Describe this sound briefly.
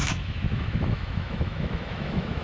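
Wind and handling rumble on a handheld action camera's microphone.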